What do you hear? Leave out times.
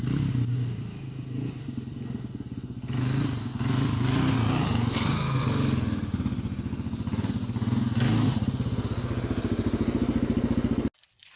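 Yamaha XT350 single-cylinder four-stroke engine running, its pitch rising and falling a few times with the throttle.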